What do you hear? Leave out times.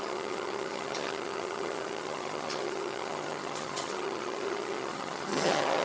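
Arc welding on a steel gate frame.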